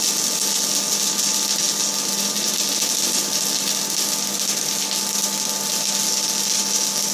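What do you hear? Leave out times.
Pan heating on an electric hob: a steady hiss with a low hum and a few faint, constant whines, unchanging throughout.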